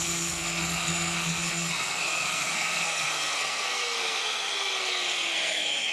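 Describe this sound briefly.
Angle grinder cutting a ceramic wall tile, its motor running with a steady whine.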